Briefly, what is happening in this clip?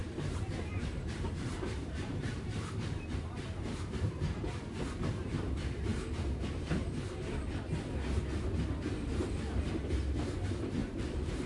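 Narrow-gauge train rolling along the track, heard from aboard an open passenger car: a steady low rumble with the wheels clicking and clattering over the rail joints.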